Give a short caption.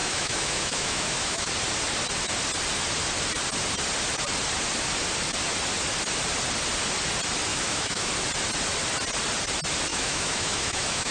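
Steady white noise: an even, unbroken hiss, brightest in the high treble, with no change in level.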